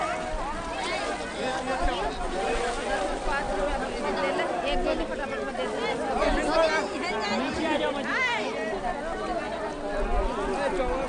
varanasi: by the ghats - Bath in the Ganga river (Varanasi)
Recording the bath ritual in the Ganga river at 6:30am in 2013